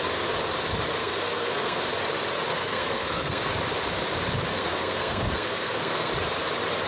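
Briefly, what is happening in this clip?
Steady rushing background noise, like air moving past the microphone, with a few soft low thumps scattered through.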